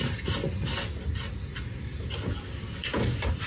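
Light clicks and rustles of parts and tools being handled, then a sharp knock about three seconds in, with a smaller one just after.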